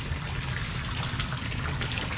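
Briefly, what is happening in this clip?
Garden fountain: water spouting from a carved stone statue and splashing steadily into an ornamental pond.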